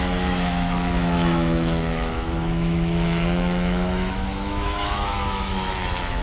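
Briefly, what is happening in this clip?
A small engine droning.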